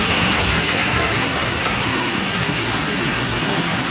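A steady engine rumble with an even hiss over it, with no separate knocks or tones standing out.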